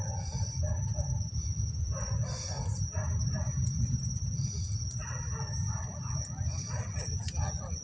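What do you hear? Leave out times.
Deep, unsteady low rumble of the Artemis I Space Launch System rocket climbing on its solid rocket boosters and core-stage engines, heard from many kilometres away.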